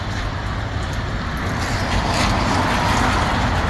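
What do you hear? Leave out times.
Sudden wind gusts in a rain shower: a rushing hiss over a low rumble, building steadily louder.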